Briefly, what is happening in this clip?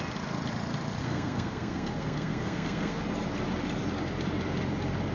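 Road traffic heard from a moving vehicle: a steady low engine rumble under road and tyre noise.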